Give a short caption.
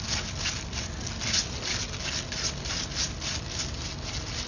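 A small brush scraping black dye through a doll wig's goat hair: a run of quick, scratchy strokes, with plastic gloves rustling, over a low steady hum.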